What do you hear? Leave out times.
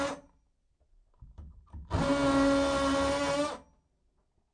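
DeWalt cordless oscillating multi-tool running at a steady high buzz in three bursts.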